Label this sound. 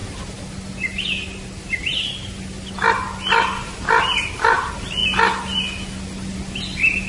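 woodpecker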